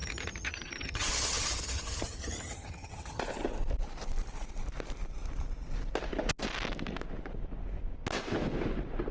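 Fuse of a 6-inch aerial firework shell spitting and hissing in its mortar tube after being lit, then the lift charge firing with one sharp bang about six seconds in as the shell is launched.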